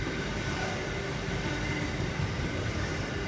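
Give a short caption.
Freight wagons rolling past on steel rails.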